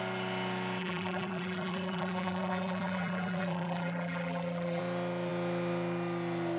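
Benchtop drill press running steadily while its bit bores out the inside of a thick-walled brass tube lubricated with WD-40, thinning the wall. Some of the higher tones of the motor hum slowly drop in pitch in the second half.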